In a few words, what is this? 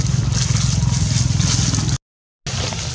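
ambient noise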